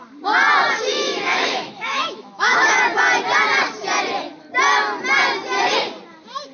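Young girls chanting loudly in unison, shouting out lines of a patriotic march verse in phrases of a second or two with short breaks between them.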